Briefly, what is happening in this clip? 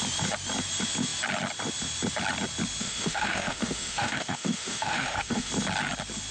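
Cordless drill with a groundbait mixing paddle running steadily in a plastic bucket, whisking dry fishmeal groundbait.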